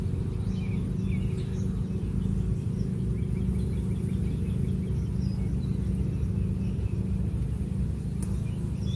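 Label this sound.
honeybees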